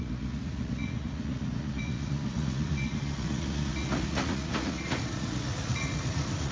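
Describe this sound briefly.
Freight train led by Union Pacific and CSX diesel locomotives approaching and passing close by: a steady low engine rumble that grows louder.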